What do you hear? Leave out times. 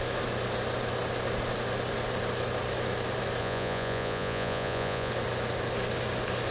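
Steady low hum over an even hiss, unchanging throughout.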